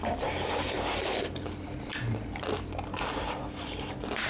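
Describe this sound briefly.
Close-miked chewing and biting of crispy fried chicken and noodles: wet mouth clicks and small crunches.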